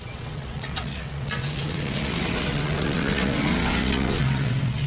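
Pan-fried buns sizzling in oil on a large round iron griddle, with a couple of metal clicks from tongs and spatula. A low hum swells louder about three to four seconds in, then drops away near the end.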